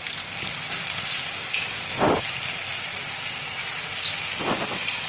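Paneer cubes coated in cornflour and maida frying in hot oil in a non-stick pan: a steady sizzle with small crackles and pops. Two brief soft thumps come about two and four and a half seconds in.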